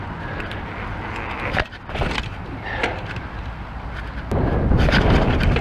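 Mountain bike riding over brick pavers and grass: wind buffeting the microphone over the rumble of the tyres, with scattered clicks and rattles from the bike. The wind noise grows louder about four and a half seconds in.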